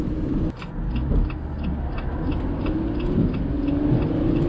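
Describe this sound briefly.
Jeep Gladiator Mojave pickup driving, a steady low rumble of engine and road noise.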